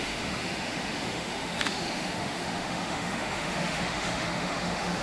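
A distant engine hum over steady outdoor noise, with a single sharp click about one and a half seconds in.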